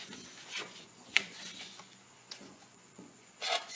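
Black felt-tip marker handled and drawn across paper: faint scratchy rubbing strokes, two short sharp ticks in the first half, and a brief louder burst of strokes near the end.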